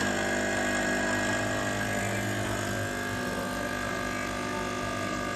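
Espresso machine's pump running steadily while it extracts an espresso shot from an ESE paper coffee pod.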